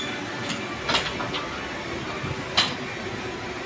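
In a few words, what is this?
spanner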